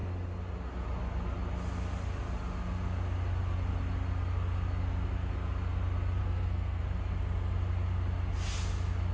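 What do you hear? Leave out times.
Diesel locomotive engine running steadily.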